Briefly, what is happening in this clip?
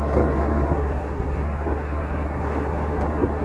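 Steady wind rumbling on the microphone and small waves lapping, with a few faint clicks from handling of the rod and reel.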